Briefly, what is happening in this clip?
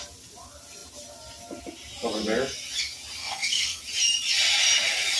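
Dental equipment at a patient's open mouth: two brief hisses.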